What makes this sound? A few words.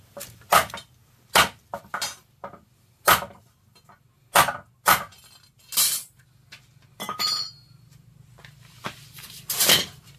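tool strikes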